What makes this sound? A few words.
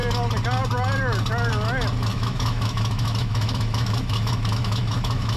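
car engine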